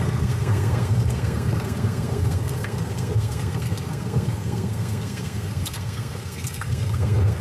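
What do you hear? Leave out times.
Rain falling steadily with a continuous low rumble underneath and a few faint drip-like ticks.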